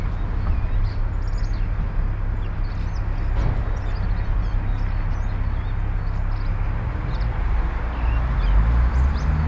Blackbird and Siren, Altitude, Brussels - Blacbird and Siren, Altitude 100, Brussels
Blackbird and Siren, Altitude 100, Brussels. Merle et Sirène à l'Altitude 100.
Forest, Belgium, 27 January 2009